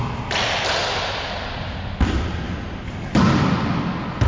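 A rubber wallyball being served and struck, with about five sharp thumps from hands and the court's walls. Each hit echoes in the enclosed racquetball court, and the loudest comes a little after three seconds in.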